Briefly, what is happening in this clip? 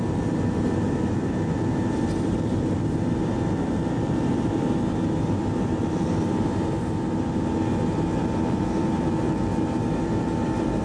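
Airliner engines running steadily as the plane taxis, heard from inside the passenger cabin: a constant rumble with several steady humming tones on top, holding the same pitch and level throughout.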